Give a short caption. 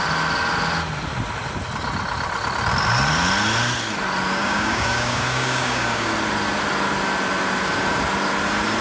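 Clark Michigan 75A wheel loader's two-stroke Detroit Diesel engine running.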